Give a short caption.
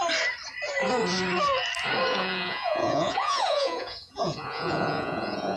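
Dog vocalizing: whining and grumbling growls in short, broken calls that rise and fall in pitch.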